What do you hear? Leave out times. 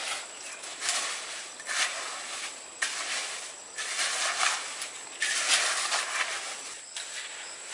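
A trowel scraping and smoothing a bed of wet concrete mix in short, irregular raspy strokes.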